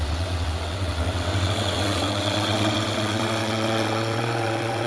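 Diesel engine of a loaded heavy cargo truck running close by as it moves past, its revs climbing steadily through the second half.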